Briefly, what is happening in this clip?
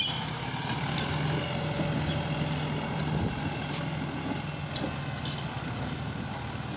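Ford 7740 tractor's diesel engine running steadily under load while pulling a three-disc plough through hard, dry soil.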